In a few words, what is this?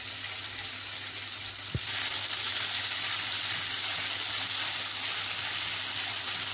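frying food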